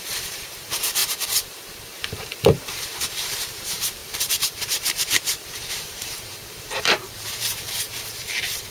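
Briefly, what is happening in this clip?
Tissue paper rubbing and crinkling as the dirty halves of a split brake caliper are wiped clean, with clusters of short crackles.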